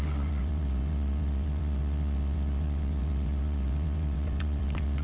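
A steady low hum with many even overtones, unchanging throughout, with a few faint light clicks about four and a half seconds in.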